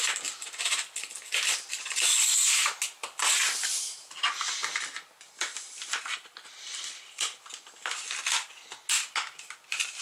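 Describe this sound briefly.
Plastic screen bezel of an Acer laptop being pried off with a plastic card: irregular sharp clicks and snaps as its latches give, with the card scraping along the edge.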